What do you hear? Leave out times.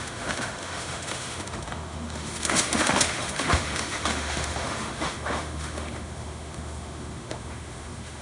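Pool water splashing and sloshing as a dog wades in and swims.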